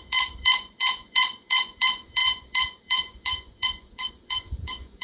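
Teknetics Omega 8500 metal detector sounding its target tone as a string of short beeps, about three a second. The beeps grow steadily fainter over the last few seconds, the volume following signal strength as the detector's proportional audio does.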